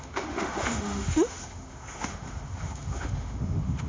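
Pool water splashing and sloshing as a child swims underwater through it, with a few short clicks.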